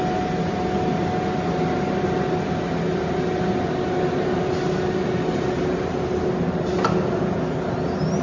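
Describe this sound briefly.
CNC router spindle running with a steady whining hum as it cuts a wooden board.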